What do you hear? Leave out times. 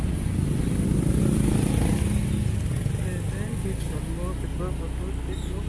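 Steady low rumble of a vehicle driving slowly along a street.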